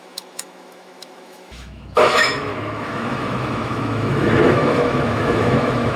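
A few light metallic clicks of hand tools on the outboard's metal parts, then a sudden louder metal clatter with a short ring about two seconds in, followed by a steady noisy workshop background.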